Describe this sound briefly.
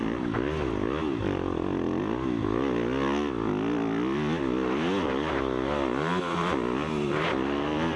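Yamaha motocross bike engine being ridden hard, heard close from an onboard camera, its pitch rising and falling again and again as the throttle is worked and gears are changed.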